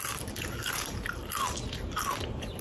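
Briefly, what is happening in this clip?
Doritos tortilla chips being chewed.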